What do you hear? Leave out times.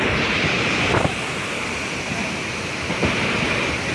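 Muddy floodwater rushing and churning in a steady, loud wash of noise, with wind buffeting the microphone in a few brief thumps.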